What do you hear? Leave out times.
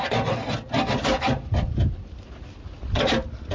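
Wood-handled chisel scraping blistered paint and rust off a car's rusty steel rear quarter panel, in short irregular strokes; there is rust underneath the paint.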